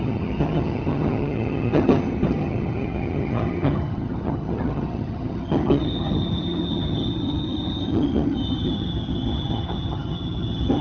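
Meitetsu 5000 series electric train heard from inside the passenger car: steady running rumble with a high whine gliding slowly down in pitch, and sharp clacks of the wheels over rail joints. From about five and a half seconds in, a high steady wheel squeal sets in and holds.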